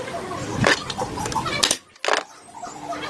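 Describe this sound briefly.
Sharp wooden clicks and knocks as thin slats and their frame are handled and fitted into place, about six of them, irregularly spaced, over faint handling rustle.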